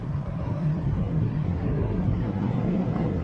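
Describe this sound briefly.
Car driving along a road: steady engine and road noise with a low drone.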